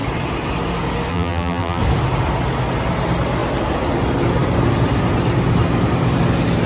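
Steady low hum and rushing noise of seed-treating and conveying machinery running while treated wheat seed pours from the spout into a hopper-bottom grain trailer.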